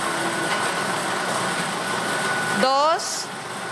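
Steady mechanical whirring of a lottery ball-drawing machine running while the second ball is drawn.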